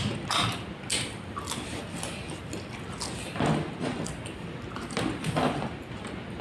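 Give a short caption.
Close-up eating sounds of sausage fried rice mixed with raw bird's-eye chilies, eaten by hand: wet chewing, lip smacks and small crunches.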